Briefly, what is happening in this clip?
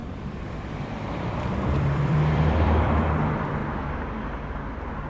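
A car drives past close by.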